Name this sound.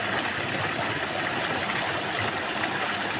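stream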